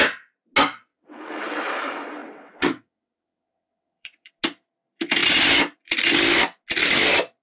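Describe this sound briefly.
Small magnetic balls clicking and snapping together as they are set in place, in irregular runs of sharp clicks.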